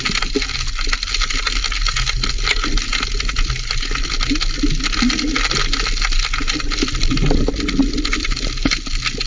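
Underwater camera audio: a steady low hum with dense crackling clicks throughout, and wavering low sounds about halfway through and again near the end.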